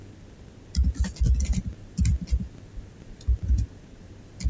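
Computer keyboard being typed on: short bursts of a few key clicks, with pauses between.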